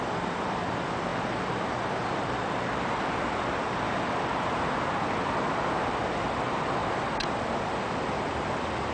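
Steady rushing outdoor background noise, with one sharp click about seven seconds in.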